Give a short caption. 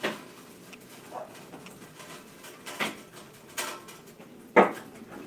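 Four-post car lift lowering a car, with irregular sharp metal clanks and knocks.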